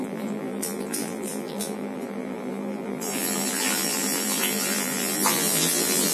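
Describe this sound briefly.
Tap water running into a basin while a clay face pack is rinsed off, with regular small splashes as water is scooped onto the face.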